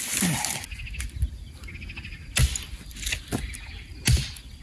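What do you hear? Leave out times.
Axe chopping firewood.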